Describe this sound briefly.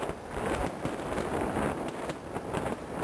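Fireworks display: aerial shells bursting one after another in a dense run of bangs.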